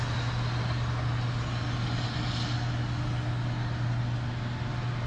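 An engine running steadily close by, a constant low hum that does not change in pitch or loudness.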